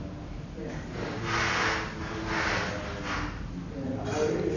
taormina, villa nettuno - dining area
mysterious hotel, in questionable shape, patina of former glory. the old lady works in the kitchen.
Taormina ME, Italy, 25 October 2009